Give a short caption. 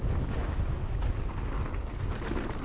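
Wind buffeting a chest-mounted GoPro's microphone as a Commencal Meta SX V4 mountain bike descends a dirt trail, with tyres rolling over dirt and dry leaves and the bike rattling and knocking over bumps.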